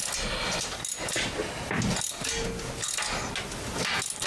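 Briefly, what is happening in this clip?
A ratchet clicking in quick irregular runs as a socket tightens a brass water temperature sensor into the engine's coolant port.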